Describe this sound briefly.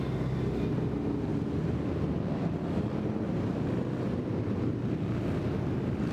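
Many cruiser motorcycles riding past one after another in a steady stream, their engines running.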